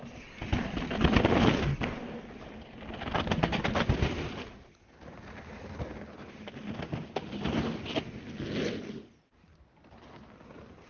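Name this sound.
bicycle tyres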